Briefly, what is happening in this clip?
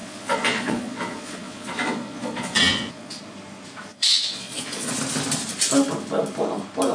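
Household handling noises.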